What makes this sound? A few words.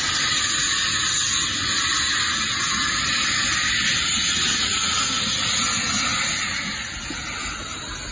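model steam locomotive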